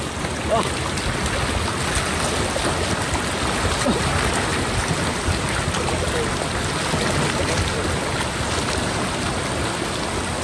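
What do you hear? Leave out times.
Steady rush of flowing floodwater, with a few short faint clicks.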